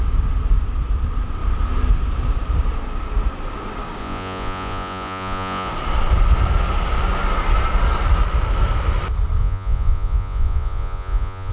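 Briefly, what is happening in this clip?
Heavy diesel dump trucks running, a deep steady rumble.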